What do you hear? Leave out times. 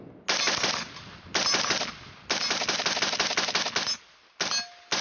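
Palmetto State Armory 20-inch A2-style AR-15 rifle firing .223 Remington in rapid semi-automatic strings of several shots each, every string trailed by a fading echo.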